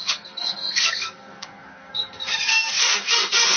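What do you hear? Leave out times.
Metal roller shutter running with repeated high-pitched metal squeals over a steady low hum.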